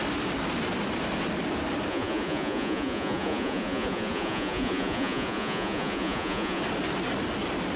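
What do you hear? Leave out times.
Empty autorack freight cars rolling past close by: a steady rumble of steel wheels on rail.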